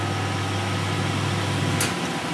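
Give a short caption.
Siemens Siwamat 960 front-loading washing machine in its intermediate spin: the drum spinning with a steady low motor hum.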